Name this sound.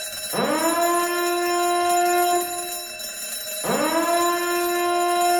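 alarm tone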